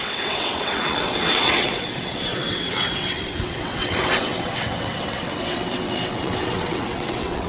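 McDonnell Douglas MD-80 jetliner's rear-mounted Pratt & Whitney JT8D engines on final approach, a steady jet rumble with a high whine that falls slowly in pitch as the plane passes low toward touchdown.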